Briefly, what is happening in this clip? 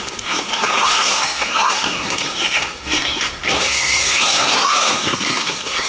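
Bezgar HM124 brushless RC car running on a 3S LiPo: the motor whine rises and falls in repeated bursts of throttle, with tyre noise on the dirt.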